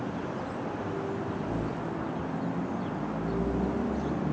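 Bombardier R62A subway train approaching slowly on elevated track: a steady rumble with a low motor hum, growing a little louder toward the end.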